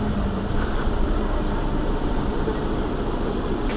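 Mercedes-Benz Citaro city bus idling at a stop: a steady low engine rumble.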